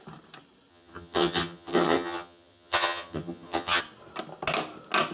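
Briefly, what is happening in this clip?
Irregular metallic clicks and clatters of cable lugs and small terminal nuts being handled as the polarity leads inside a MIG welder's wire-feed compartment are swapped over.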